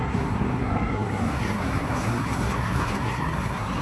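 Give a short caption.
Axial SCX10 RC crawler's electric motor and gears whirring as it drives over mud, under a steady low noise.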